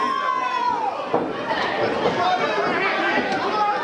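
Boxing-match spectators shouting and chattering over one another, with one long shout in the first second and a sharp knock a little over a second in.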